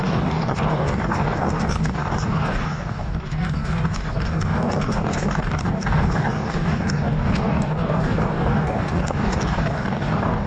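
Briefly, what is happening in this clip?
Electric mountain bike ridden along a dirt forest trail, heard from a camera on the bike: a steady rumble of tyres and wind on the microphone, with many small clicks and rattles from the bike over the ground.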